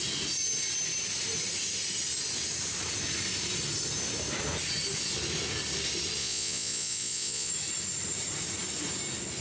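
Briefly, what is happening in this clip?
Covered hopper cars of a freight train rolling past close by: a steady rumble of steel wheels on rail, with thin high-pitched wheel squeal coming and going and an occasional knock as trucks pass.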